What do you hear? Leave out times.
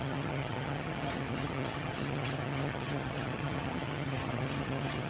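Fine-mist pump spray bottle of leave-in conditioner being pumped onto hair.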